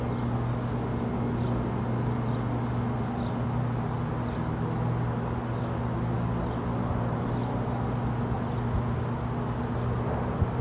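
A steady low hum over a bed of outdoor noise, with faint bird chirps now and then.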